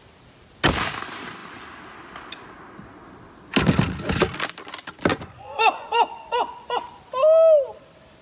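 A single loud shot from a helium-charged AirForce .45 big-bore PCP air rifle firing a 450-grain slug, about half a second in, its echo dying away over the next second or so. About three seconds later comes a louder burst of clattering knocks as the chronograph tips over. Near the end a man gives several short laughing exclamations.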